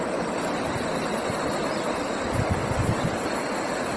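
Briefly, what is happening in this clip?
Outdoor rural ambience.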